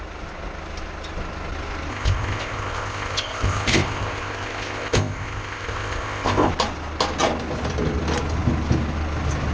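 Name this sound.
tractor engine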